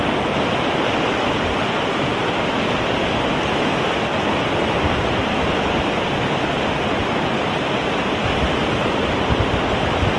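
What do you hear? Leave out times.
Steady rushing of a fast-flowing river with rapids, an even wash of water noise that does not change.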